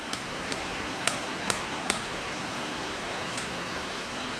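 Steady rushing outdoor background noise, with a handful of sharp light knocks or clicks, most of them in the first two seconds and one more later.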